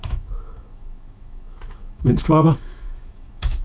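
Computer keyboard typing: a few scattered keystrokes, then a louder key press near the end as a search is entered.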